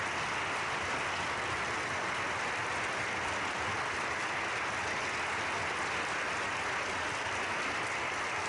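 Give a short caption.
Audience applauding, a steady, sustained clapping.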